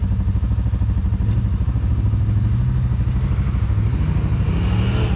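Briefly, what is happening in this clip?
Side-by-side UTV engines: a steady low idle throughout, with another side-by-side's engine revving up and back down several times as it climbs a rock ledge out of the river.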